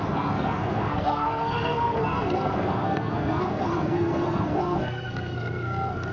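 Emergency-vehicle sirens wailing, breaking into a fast up-and-down yelp for a few seconds. A sudden change about four and a half seconds in leaves a steadier, higher held tone.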